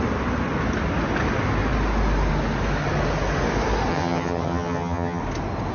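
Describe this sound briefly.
Road traffic passing along the street, a steady hum of car engines and tyres.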